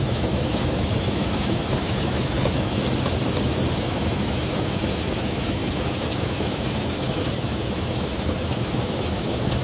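Heavy rain pouring down in a steady, even rush.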